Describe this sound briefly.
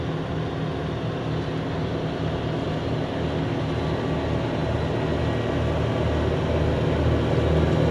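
Tractor engine running steadily while towing a Vermeer Rancher round baler that is picking up hay.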